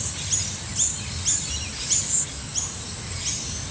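Evening outdoor ambience: a small creature chirping over and over, a short high note falling in pitch about twice a second, over a faint steady background hiss.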